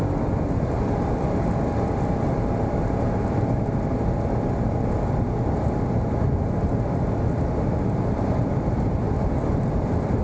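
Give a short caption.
Steady cabin roar of a 2017 Suzuki Swift 1.0 Boosterjet (turbocharged three-cylinder, six-speed automatic) running flat out near its top speed of about 180 km/h: wind and tyre noise over the engine.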